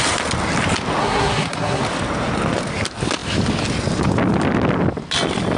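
Inline skates rolling and grinding on concrete, with several sharp clacks from wheels and frames striking the ledges and ground. Wind buffets the microphone throughout.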